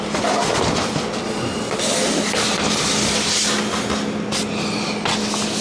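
Sheet of self-adhesive film rustling and crackling as it is handled and pressed onto a refrigerator's side by hand, with a few small sharp clicks and taps, over a faint steady low hum.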